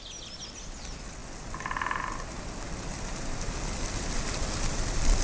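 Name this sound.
frog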